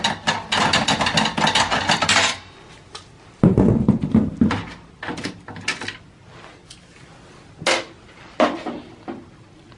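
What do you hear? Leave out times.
Screwdriver backing a screw out of a Dell Precision T5500's steel chassis.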